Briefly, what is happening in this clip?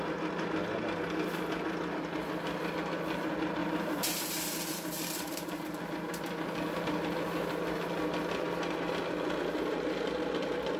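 Portable electric dry-mill grinder running steadily with a low hum, its cast-iron grinding head milling cracked corn with a gritty rasping noise.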